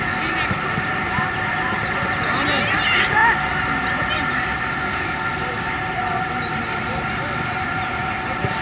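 Distant shouts and calls of young footballers across the pitch, a little louder about three seconds in, over a steady hum of several high tones.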